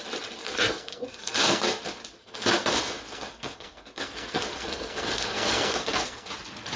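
Plastic poly mailer bag crinkling and rustling as it is opened and its contents pulled out, with several louder sharp crackles.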